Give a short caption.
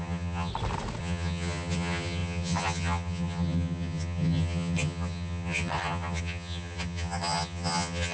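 Scattered sharp clicks and taps with some soft rustling, from lengths of braided cable being handled and laid down on a rubber mat.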